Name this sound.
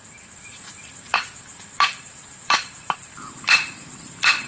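chopping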